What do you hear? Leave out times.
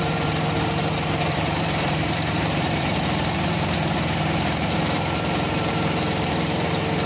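Vertical band sawmill's blade running steadily through a large squared mahogany log, a constant cutting noise over a steady low motor hum.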